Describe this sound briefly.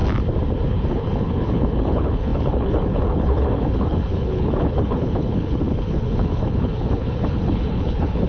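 Wind buffeting the microphone during a fast road-bike descent: a steady low rumble.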